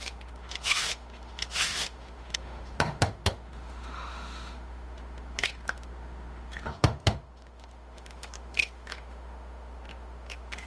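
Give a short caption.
Cabbage shredded with a handheld slicer, in sharp rasping strokes, into a glass measuring cup.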